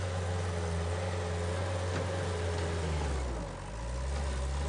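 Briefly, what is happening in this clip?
Bobcat 773 skid-steer loader's diesel engine running steadily.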